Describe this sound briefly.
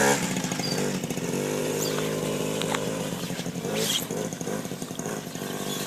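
Engine of a small youth ATV running steadily.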